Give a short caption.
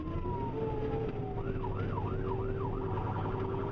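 Emergency vehicle siren on a call.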